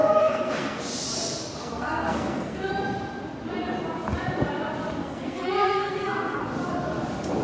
Bâtiment, collège de Saint-Estève, Pyrénées-Orientales, France - Résonance d'escalier
Preneur de son : Nabil